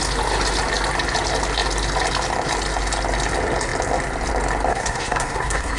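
Chicken stock (yakhni) being poured through a strainer into a pot of spiced chicken masala: a steady splashing pour, with a light clink near the end.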